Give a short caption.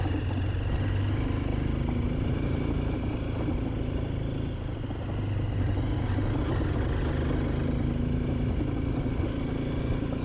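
Honda XR150L's single-cylinder four-stroke engine running under way, its note rising and falling with the throttle.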